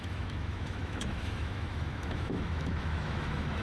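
A steady low rumble with a few small, sharp clicks as an Allen key turns small screws into a car's hood panel.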